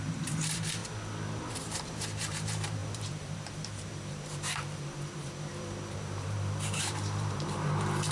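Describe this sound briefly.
Kitchen knife cutting and dicing a tomato on a plastic cutting board: irregular soft taps and slicing clicks as the blade goes through the flesh and meets the board. A low steady hum runs underneath.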